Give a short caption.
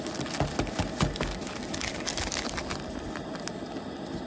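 Paper hot cocoa mix packet being handled, crinkled and torn open.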